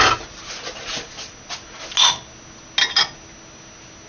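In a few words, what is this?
utensils on bowl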